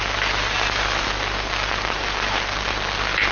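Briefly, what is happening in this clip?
Steady hiss and low hum of a 1970s film soundtrack, with faint crackle and a few soft clicks.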